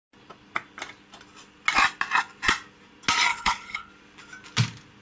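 Metal instrument case and small parts being handled as the indicator is opened: a run of sharp metallic clicks, clinks and short scrapes, loudest between about two and four seconds in, with a final knock near the end.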